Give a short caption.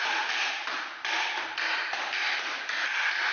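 Fighting sticks clacking against each other in a kung fu stick drill, echoing off concrete.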